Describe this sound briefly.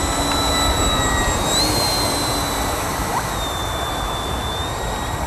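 E-flite Turbo Timber Evolution RC plane's electric motor and propeller whining as it flies overhead.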